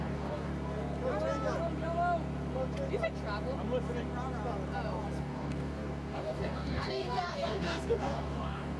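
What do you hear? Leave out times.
Scattered shouts and calls of players and spectators at a lacrosse game over a steady, low mechanical hum.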